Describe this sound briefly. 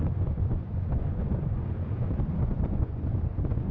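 Loud, steady wind buffeting the microphone of a camera on a bicycle speeding downhill on a highway.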